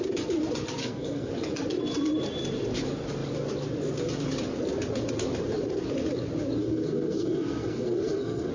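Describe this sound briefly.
A flock of white domestic pigeons cooing continuously, many coos overlapping into a steady low murmur, with a few short clicks and chirps over it.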